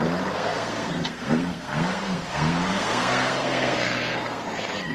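Engine of a vintage 1930s coupe revving up and dropping back over and over in quick succession as it is driven through a slalom on grass, then holding a steadier pitch before easing off near the end.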